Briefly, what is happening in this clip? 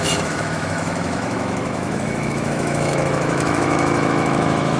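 Quad bike engines running at low speed over rough ground, the engine note rising and falling as the throttle is opened and eased off. A few short sharp clicks stand out.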